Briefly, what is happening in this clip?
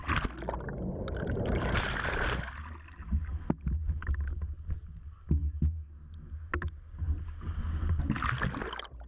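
Action camera in its waterproof housing plunging in and out of choppy sea water: muffled sloshing and repeated splashes over a steady low rumble.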